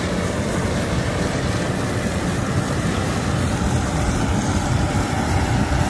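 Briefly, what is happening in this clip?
Rice combine harvester running steadily as it cuts and threshes standing rice.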